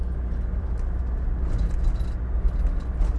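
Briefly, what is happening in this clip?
Van driving along, heard from inside the cab: a steady engine and road drone with scattered light rattles and clinks.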